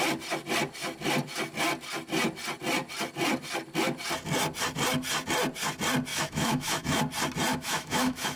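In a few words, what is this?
hand saw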